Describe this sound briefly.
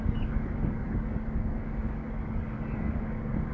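Diesel engine of a truck-mounted mobile crane running at steady revs, a constant hum over a dense rumble.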